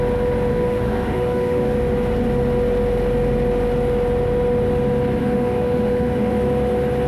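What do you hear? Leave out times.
Friendship boat's engine running steadily under way: a constant drone with a steady whine over it.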